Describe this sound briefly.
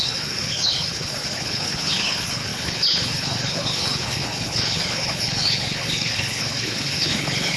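Forest ambience.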